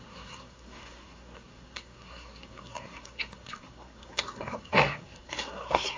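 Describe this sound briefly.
Close-miked eating of baked chicken by hand: wet chewing with frequent sharp lip-smacking and mouth clicks, and finger licking.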